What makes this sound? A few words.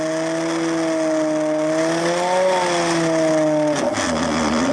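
aircraft engine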